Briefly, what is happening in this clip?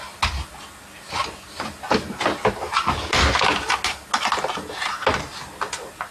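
Hard plastic car centre-console trim being handled and pressed into place: an irregular run of clicks, taps and knocks, with a few sharp snaps.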